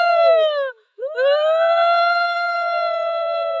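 Conch shell blown in long held notes: one note sags in pitch and stops within the first second, and after a brief breath a second note swells up and is held steady to the end.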